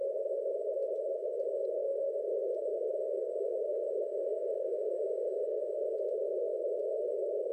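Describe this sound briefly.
Shortwave transceiver receiving the 30-metre band in CW mode: steady band noise through a narrow filter, heard as an even hiss pitched around 500 Hz. The DX station's Morse signal is too weak to stand out from it.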